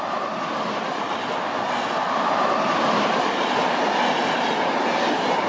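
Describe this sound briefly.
Passenger train passing close at speed, coaches running over the rails with a rhythmic clatter.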